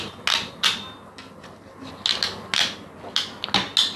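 A small plastic tripod's legs being handled and unfolded: a series of sharp plastic clicks, three in the first second and about six more in the second half.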